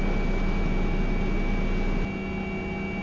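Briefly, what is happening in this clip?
Steady drone of a helicopter's turbine engine and rotors: a constant high whine over a low hum.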